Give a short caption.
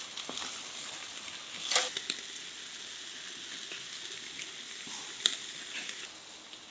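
Marinated meat sizzling over a charcoal grill.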